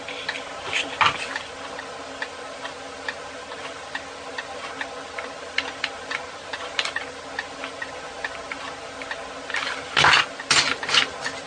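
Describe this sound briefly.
Hands handling small plastic and cardboard wheel parts on wooden skewer axles.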